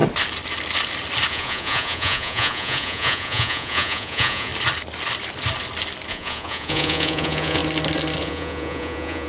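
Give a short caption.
Kitchen cooking sounds.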